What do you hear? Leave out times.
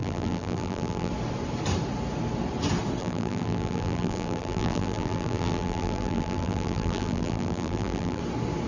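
Steady low rumble and hum of an Amtrak passenger train standing at the platform, with scattered sharp clicks and knocks.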